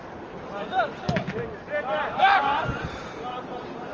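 Players' voices calling out across an open-air football pitch, loudest a little past halfway, with a single sharp knock about one and a half seconds in.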